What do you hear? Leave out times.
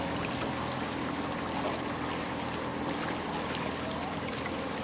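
Steady rush and lapping of water with small irregular splashes as paddles dip beside a moving outrigger canoe.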